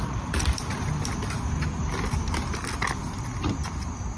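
Bugaboo Butterfly travel stroller being unfolded smoothly: a few scattered clicks and rattles from its folding frame and latches, the loudest pair about half a second in and another about three seconds in.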